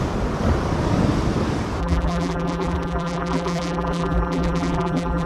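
Sea surf breaking and washing over a rocky shoreline: a steady rush of water.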